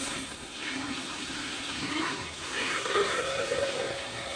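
Water from a garden hose running steadily into a clogged PVC drain pipe, filling it up.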